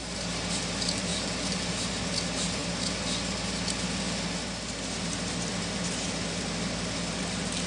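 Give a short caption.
Steady low machine hum, with faint scattered rustles and ticks as carpet is pressed and tucked into place.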